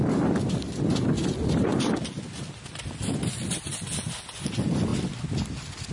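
Footsteps of Adélie penguins crunching and patting on packed snow as a line of them waddles close by, loudest in the first two seconds and again near the end.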